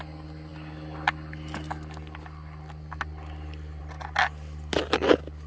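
Small clicks and scraping of a screw being wiggled against a metal-framed RV baggage door panel while feeling for the screw hole, with a louder bout of scraping near the end. A steady low hum runs underneath.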